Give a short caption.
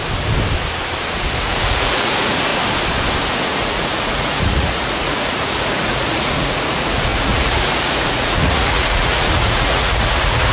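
Waterfall rushing.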